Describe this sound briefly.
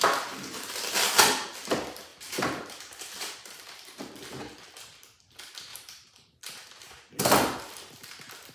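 Thin plastic packaging bag crinkling and rustling as it is cut open with scissors and handled, with scattered taps of plastic parts on the table.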